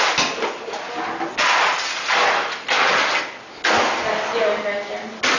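A series of loud, sharp knocks at irregular intervals, about six in all, each fading quickly, with faint voices in the background.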